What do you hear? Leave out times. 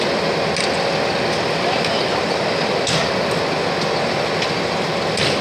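Fire engine running steadily.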